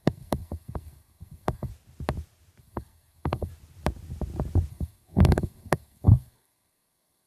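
Irregular thumps and clicks, some with a low thud under them and a denser cluster near the end; the sound then cuts out completely about six and a half seconds in.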